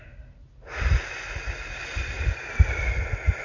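A person's long breath out close to the microphone. It starts about a second in and runs for about three seconds as a steady hiss, with a few low bumps underneath.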